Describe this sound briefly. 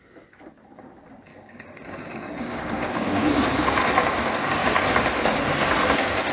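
Fleischmann model trains running on track: a steady mechanical whirr of small electric motors and wheels on the rails.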